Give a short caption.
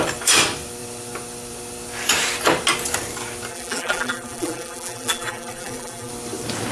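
Hammer tapping a bolt used as a drift to drive brass or bronze bushings out of a 1994 Ford F-250 door hinge held in a steel bench vise.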